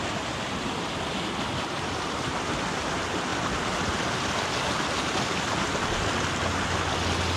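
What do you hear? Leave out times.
Shallow, partly iced mountain stream rushing steadily over rocks.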